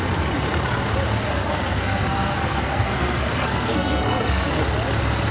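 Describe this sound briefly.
Fire engine's diesel engine running steadily at low speed as the truck rolls past, a continuous low rumble.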